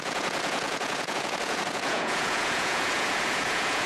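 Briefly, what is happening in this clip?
Several 9 mm H&K MP5 submachine guns firing full-auto in long overlapping bursts. The shots run together into a near-continuous stream, broken by a few brief pauses, and are loud enough to overload the recording.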